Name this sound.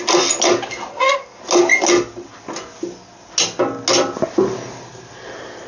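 water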